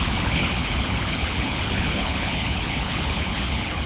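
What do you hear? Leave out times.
Shinkansen bullet trains passing at high speed, three passes cut together.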